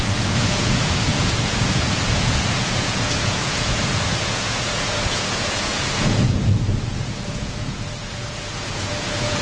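Heavy rain pouring steadily, with thunder rumbling low and swelling loudest about two-thirds of the way through. A faint, steady tornado warning siren tone comes and goes behind the rain.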